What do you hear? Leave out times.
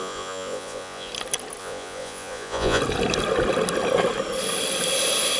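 Scuba regulator heard underwater.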